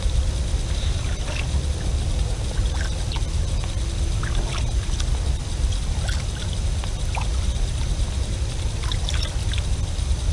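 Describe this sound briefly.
Kayak on the water: a steady low rumble with small water splashes and light clicks against the hull.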